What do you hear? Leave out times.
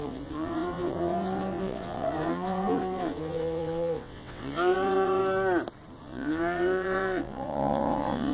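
Herd of black beef cattle mooing, many calls overlapping one another with hardly a break.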